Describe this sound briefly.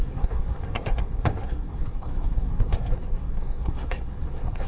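Typing on a computer keyboard: irregular keystrokes in short runs with brief pauses between them, as shell commands are entered.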